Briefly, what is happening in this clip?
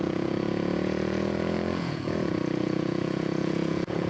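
Motorcycle engine running under way.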